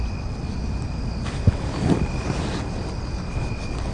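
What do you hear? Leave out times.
Crickets chirring steadily at night.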